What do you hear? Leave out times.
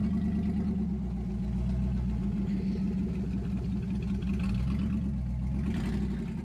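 Lifted Jeep Grand Cherokee's engine running at low revs under light, cautious throttle as the truck crawls through deep mud and water, its pitch rising and falling gently several times.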